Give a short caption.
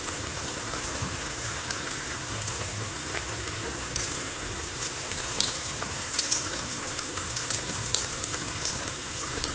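Batter-coated potato bondas deep-frying in hot oil in a steel kadai: a steady sizzle and bubbling with scattered sharp crackles. A faint steady hum runs underneath.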